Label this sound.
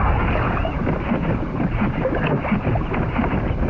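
wind and water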